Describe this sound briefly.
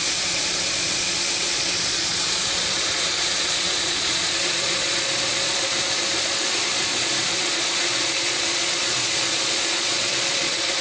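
A 2x72 belt grinder running a ceramic belt over a 4-inch contact wheel, with the steel razor blank held against the wheel: a steady grinding hiss over the motor's hum. A few short clicks sound late on.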